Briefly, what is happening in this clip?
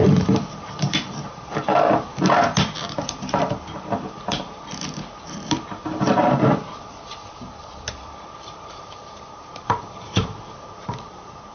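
Plastic K'nex rods and connectors being handled and snapped together.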